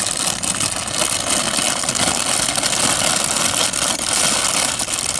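Thin plastic bag crinkling and rustling continuously as hands work it open and tip raw meatballs out onto a plate; it starts just after the beginning and cuts off abruptly at the end.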